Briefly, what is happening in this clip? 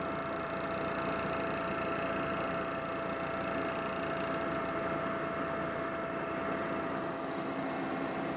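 Milling machine running steadily, its spinning cutter skimming a weld-repaired aluminum Harley panhead engine case: a constant machine hum with a high steady whine, cutting through the weld's porosity and delamination.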